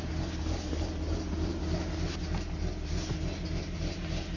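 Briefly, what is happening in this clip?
2014 Ford Mustang's 3.7-litre V6, tuned with ghost cams and running shorty headers, an off-road H-pipe and stock mufflers, heard from inside the cabin.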